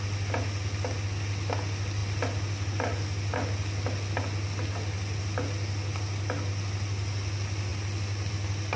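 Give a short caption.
Noodles and vegetables sizzling as they are stir-fried in a nonstick frying pan.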